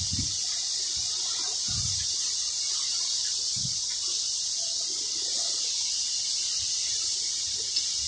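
Steady high hiss with a few soft, low knocks.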